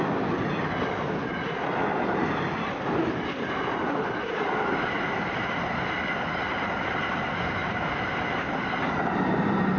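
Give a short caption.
Freight wagons of a long train rolling past: steady rumble and clatter of steel wheels on the rails, with a high-pitched squeal from the wheels over the top.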